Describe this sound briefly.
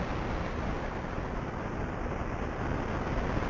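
Rocket engine firing.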